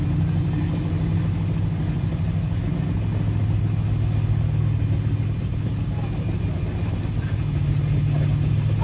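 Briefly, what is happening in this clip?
Steady low hum of slow-moving vehicle engines as the flower-covered parade floats and an escort pickup truck pass.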